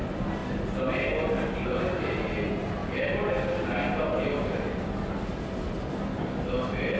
Rajiv Chowk, Connaught Place, New Delhi, India - (-33) Rajiv Chowk Metro Station
Rajiv Chowk Metro Station; platform announcements
sound posted by Katarzyna Trzeciak
6 February 2016